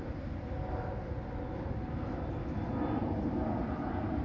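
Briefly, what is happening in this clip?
An airplane passing overhead.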